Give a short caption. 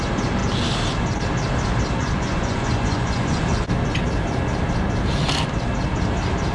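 Rooftop HVAC units running steadily: a constant low electrical hum under a wash of machine noise, with a few short clicks from work on a unit's panel and wiring.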